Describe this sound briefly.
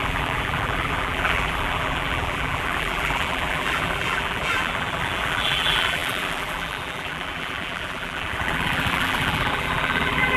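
Royal Enfield Thunderbird's single-cylinder engine running steadily under way, mixed with road and traffic noise.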